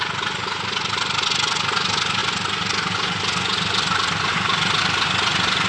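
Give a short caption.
Diesel locomotive hauling a passenger train.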